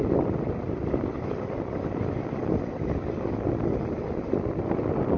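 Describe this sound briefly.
Wind rushing over the microphone during a downhill ride, with the low rumble of wheels rolling on asphalt.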